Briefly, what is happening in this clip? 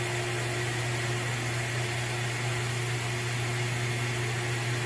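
Car mat washing machine running through its wash cycle on a mat inside it: a steady, loud motor hum with a thinner, higher whine above it.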